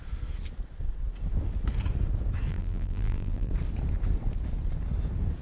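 Wind buffeting the microphone: a loud, steady low rumble, broken by a few brief knocks and scrapes.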